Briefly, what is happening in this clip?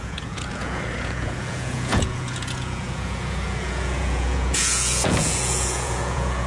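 A vehicle engine running with a steady low rumble that slowly swells and fades, its pitch drifting.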